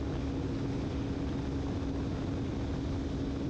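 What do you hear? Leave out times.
Jet ski engine running steadily at full throttle, near top speed of about 125 km/h, with a high, even engine note.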